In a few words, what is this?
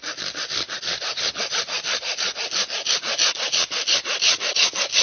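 hand saw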